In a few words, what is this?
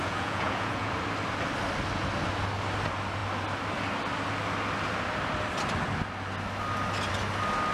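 road traffic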